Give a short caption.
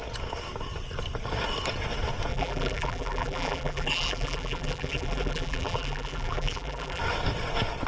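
Wind buffeting the microphone over water noise on a boat at sea.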